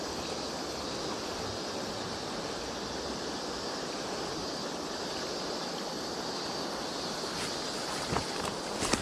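River water rushing steadily around a wading angler in a fast ayu-fishing current, with a few brief sharper sounds near the end.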